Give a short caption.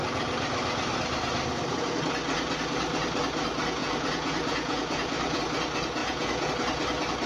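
Naturally aspirated Cummins 5.9 inline-six diesel running at idle on its first start after a rebuild, a steady diesel clatter.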